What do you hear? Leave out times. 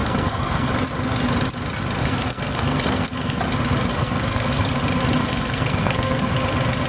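Tractor's diesel engine running steadily, driving a mustard-oil expeller through its PTO shaft.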